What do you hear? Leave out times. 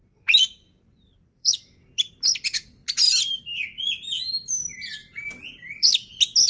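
An oriental magpie-robin singing in loud, varied phrases of quick high whistles, chirps and rapid trills, broken by short pauses.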